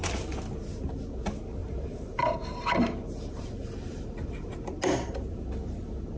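Vinyl record being handled: a paper inner sleeve rustles as the record is slid out, then two knocks as the record is set down on an acrylic turntable platter, and a sharp click about four and a half seconds in.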